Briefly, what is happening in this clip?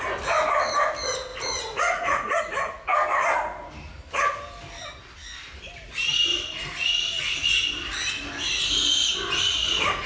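Wild boar piglets squealing and grunting as they are handled and crammed into a wire-mesh cage.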